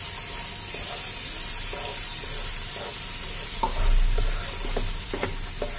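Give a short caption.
Milk hitting semolina roasted in ghee in a hot nonstick kadhai, sizzling steadily while a wooden spatula stirs and scrapes the pan.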